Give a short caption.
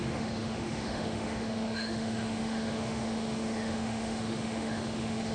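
Continuous hum and whir of an automated production line of industrial robots and machine stations, with two steady tones in it.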